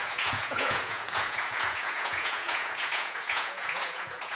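Audience applauding and clapping, easing off near the end.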